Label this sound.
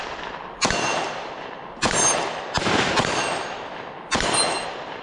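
pistol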